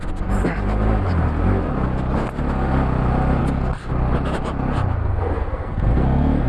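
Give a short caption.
Motorcycle engine revving hard under load on a rough off-road climb, its pitch rising and falling unevenly.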